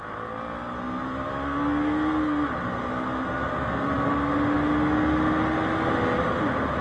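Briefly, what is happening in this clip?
Bajaj Pulsar NS 200's single-cylinder engine accelerating hard through the gears.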